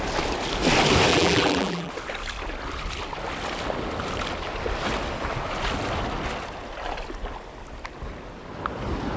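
Shallow sea surf washing and lapping around the wading angler, with wind buffeting the microphone. The sound swells louder about half a second in, then settles into an even wash.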